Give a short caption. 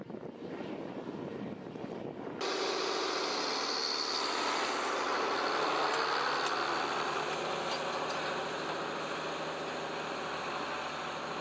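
Diesel engines of heavy farm machinery working a field: first a more distant engine with a hazy, wind-like rumble.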